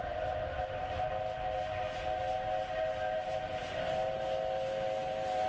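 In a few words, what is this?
steam whistle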